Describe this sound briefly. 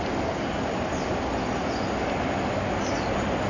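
Steady outdoor background rumble with a few faint, short high chirps.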